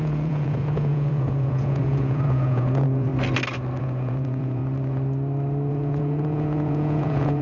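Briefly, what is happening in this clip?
Citroën Saxo VTS's four-cylinder petrol engine heard from inside the cabin at track speed.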